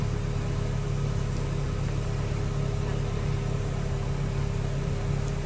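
A car engine idling steadily, a low even hum with no change in pitch.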